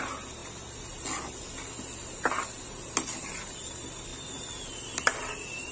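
Steel spoon stirring thick simmering pav bhaji in a pan, knocking sharply against the metal about five times over a steady hiss.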